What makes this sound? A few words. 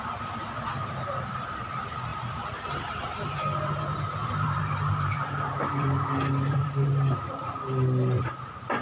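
train engine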